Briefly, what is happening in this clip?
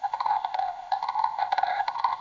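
Recorded sandhill crane unison call played on a small handheld device.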